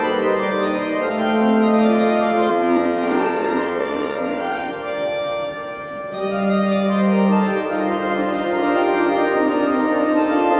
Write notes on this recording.
Two recordings made on Sunday July 12th 2015 in the Great Church, or Saint Bavo Church, in Haarlem. Recorded with a Zoom H2. I could not prepare this recording and create a proper set-up; you might hear some noises in the 2nd piece caused by me moving the mic... but I liked the piece too much to turn this recording down.